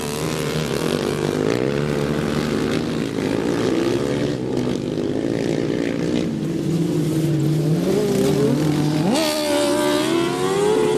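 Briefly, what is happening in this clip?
Several racing lawn mower engines revving at full throttle and easing off, their pitches overlapping and rising and falling as the mowers race past.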